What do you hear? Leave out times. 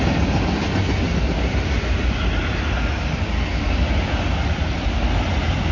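Union Pacific mixed freight train passing close by.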